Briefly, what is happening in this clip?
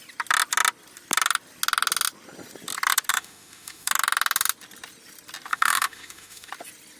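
Hand-tool scraping strokes on wood, about ten short rasping strokes at an uneven pace, a couple of them longer.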